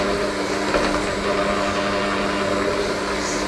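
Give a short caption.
Electric hand mixer running steadily, its dough hooks working crumbly dough in a stainless steel bowl.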